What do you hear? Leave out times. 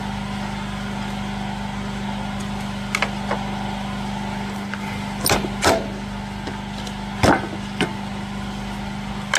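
Hand tools clicking and tapping on the plastic housing of an electric chainsaw sharpener as its screws are worked loose: scattered single clicks.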